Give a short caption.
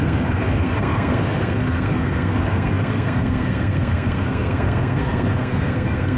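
Freight train cars rolling steadily past through a grade crossing: an even, continuous noise of steel wheels running on the rails.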